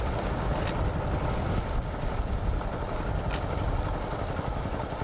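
Motorcycle riding along a dirt track: its engine running steadily under heavy wind rumble on the microphone, with a few sharp knocks about a half and three seconds in.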